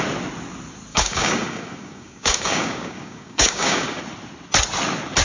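Six single shots from an AK-pattern rifle, fired one at a time about a second or more apart, the last two closer together. Each crack is followed by a short fading echo.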